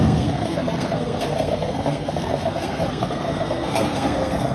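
Marble-run gumball machine's mechanism running with a steady hum, with a few faint clicks about a second in and again near the end.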